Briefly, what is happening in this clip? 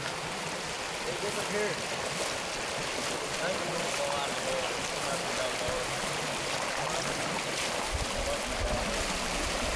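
Shallow rocky creek flowing, a steady rush of water, with faint voices in the distance at times.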